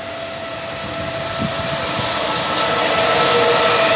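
Trenitalia E464 electric locomotive and its train approaching, growing steadily louder. A steady electric traction whine of several tones rides over rising wheel-on-rail noise.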